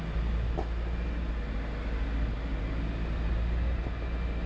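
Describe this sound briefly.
Jeep Wrangler's engine running as it drives an off-road trail, its pitch rising and falling with the throttle over a steady low rumble.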